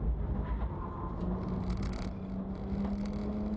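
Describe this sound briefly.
Straight-six engine of a BMW 325i E90 race car, heard from inside the cabin under hard acceleration. The pitch climbs slowly through long pulls and drops at each gearchange.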